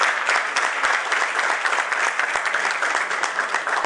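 Audience applauding, many hands clapping steadily at the close of a talk.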